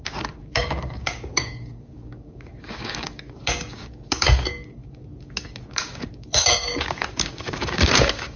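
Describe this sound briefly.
Metal spoon clinking and scraping against a glass bowl as whipped cream is scooped into a clear plastic bag, with scattered sharp clicks.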